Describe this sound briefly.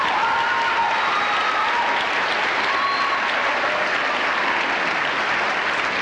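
Audience applauding.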